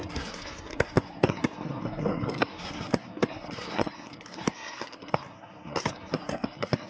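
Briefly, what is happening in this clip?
Fireworks going off close by.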